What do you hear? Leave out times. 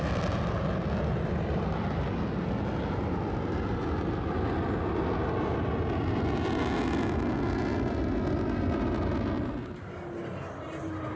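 Blue Angels F/A-18 Hornet jets flying low past, a loud rushing jet noise that swells as they pass, with sweeping shifts in pitch.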